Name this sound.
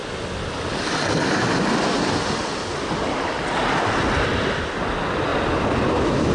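sea waves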